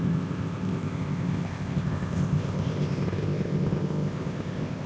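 A small engine running steadily with a fast, even putter, getting somewhat louder through the middle.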